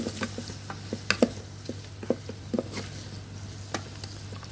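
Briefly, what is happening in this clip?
Wooden spatula stirring diced beef and onions frying in the non-stick inner pot of a Primada electric pressure cooker: irregular knocks and scrapes of the spatula against the pot over a light sizzle, with a steady low hum underneath.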